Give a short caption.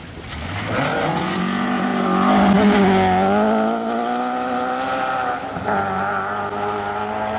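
Historic rally car engine running at high revs under hard acceleration, its pitch climbing.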